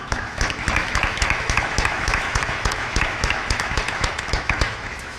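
Audience applause: many hands clapping, starting just after the speaker's last words and thinning out near the end.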